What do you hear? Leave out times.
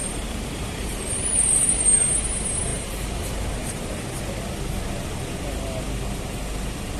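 Busy city street traffic: a steady rumble of passing road vehicles.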